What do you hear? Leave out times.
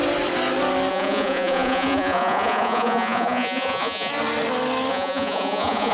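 Several Moto2 racing motorcycles' Triumph 765 cc three-cylinder engines running at high revs, overlapping and rising and falling in pitch with throttle and gear changes.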